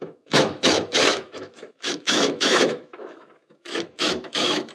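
A hand tool working a loose screw out of the trunk trim: runs of short, noisy strokes about three a second, with a brief break a little past the middle.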